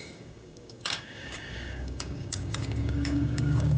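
A sharp metallic clink with a short ring about a second in, as a thin metal pick meets a small aluminium tin or the bench. A few light clicks and low handling noise follow as the tin's aluminium screw lid is picked up and brought onto it.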